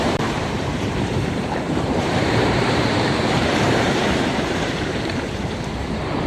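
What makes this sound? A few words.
ocean waves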